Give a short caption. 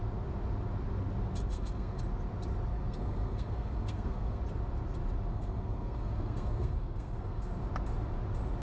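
Steady road noise of a car cruising at freeway speed, heard from inside the cabin: a low rumble of tyres and engine, with faint light ticks scattered through it.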